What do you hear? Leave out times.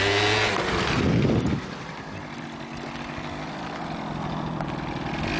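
MBK Booster 50 cc two-stroke scooter engine revving up and down under throttle, as in wheelie attempts.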